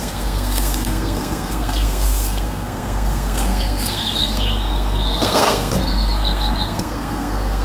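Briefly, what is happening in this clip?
Birds chirping on and off in the background over a steady low rumble.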